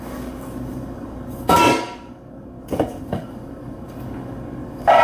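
A bowl clattering twice with a brief ringing: once about one and a half seconds in, and again near the end as it is tossed into the kitchen sink. A couple of small knocks come in between.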